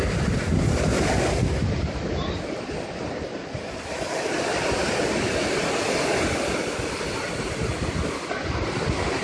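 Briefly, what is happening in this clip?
Ocean surf washing in below, a steady noise rising and falling with the sets.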